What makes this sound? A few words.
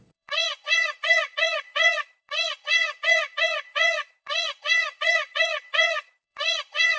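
big cat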